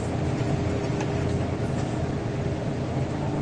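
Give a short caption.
Portable car crusher's engine running steadily, a constant drone with a faint steady hum over it.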